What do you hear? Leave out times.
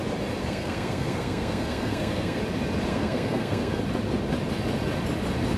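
Freight train's air horn sounding two blasts for a grade crossing.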